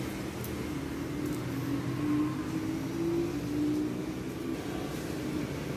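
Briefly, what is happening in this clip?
A motor vehicle engine running steadily, its pitch drifting slowly up and down.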